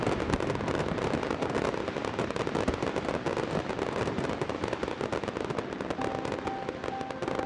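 Fireworks display: a dense, continuous crackle of many small bangs and pops from bursting shells, loudest at the start and easing off as the barrage thins.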